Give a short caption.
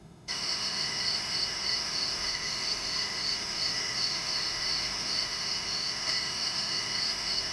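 JBL Pulse 5 Bluetooth speaker playing its built-in ambient sounds.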